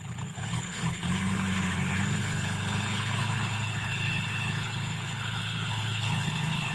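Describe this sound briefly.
New Holland TS90 tractor's diesel engine running while pulling a disc plough over sandy soil.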